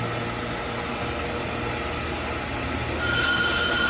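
Bench brake lathe spinning a brake rotor with a steady motor hum; about three seconds in, the cutting bits bite and a loud, high-pitched squeal starts and holds, a squeal that is totally normal while cutting a rotor.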